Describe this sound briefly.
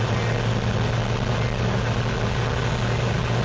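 Vehicle engine and road noise heard from inside the cabin while driving on snow, with a steady low hum.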